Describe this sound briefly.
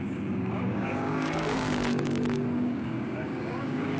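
A field of modified race cars running laps of a short oval, the engine notes rising and falling as they go through the turns and down the straights.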